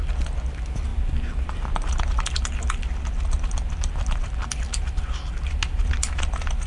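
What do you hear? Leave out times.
A person eating close to the microphone: irregular chewing and biting with small crunches and clicks, over a steady low hum.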